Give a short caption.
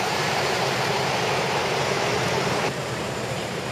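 G-scale model trains running on a garden-railway track: a steady rolling rumble and hiss mixed with a hall's background noise.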